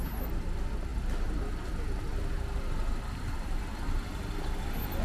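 Outdoor street ambience with a low, steady rumble, like a vehicle engine running.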